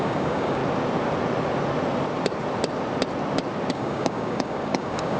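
River water rushing steadily. About halfway in, a quick, evenly spaced ticking starts over it, about three ticks a second.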